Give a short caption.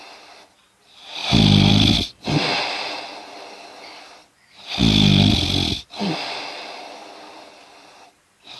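Snoring in a slow, even rhythm.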